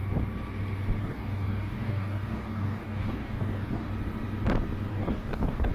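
Passenger boat's engine droning steadily under way. From about four and a half seconds in, a flurry of sharp knocks cuts through the drone.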